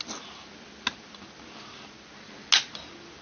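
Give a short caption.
Sharp plastic clicks as a plastic pry tool works under a Dell XPS 13 9343 laptop's space bar keycap and its retaining clips snap loose.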